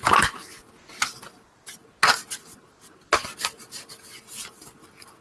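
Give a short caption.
A deck of oracle cards being shuffled by hand: a series of short, crisp card-on-card riffles and slides.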